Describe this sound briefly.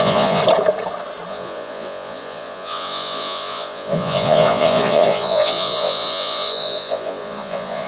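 Scuba diver breathing through a regulator underwater: a short hiss on each inhale.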